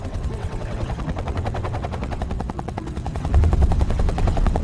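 Bell Huey-type helicopter with its two-bladed main rotor turning close by: a fast, even chop of blade beats over a low engine rumble. The rumble grows louder about three and a half seconds in.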